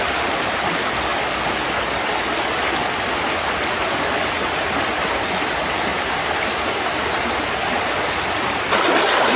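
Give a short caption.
Shallow, rocky stream running over stones.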